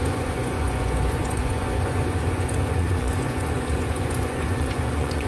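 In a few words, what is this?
deep frying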